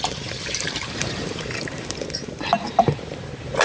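Water and oil being poured into clay cooking pots, a steady pouring sound. There are a few knocks of pots being handled, the loudest near the end.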